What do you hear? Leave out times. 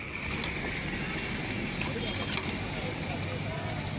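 Steady rumble of busy city road traffic, with background voices and a few short clicks.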